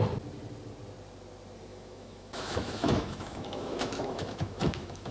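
Light knocks, clicks and rattles as a wooden kitchen door front is handled against an open integrated dishwasher door and hooked onto its bottom brackets. There are two knocks at the start, then a busier run of knocks and rattles from about halfway.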